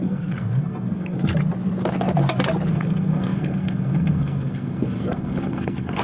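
Water splashing in short bursts as a hooked sturgeon thrashes at the surface beside a boat, over steady wind noise and a low droning hum.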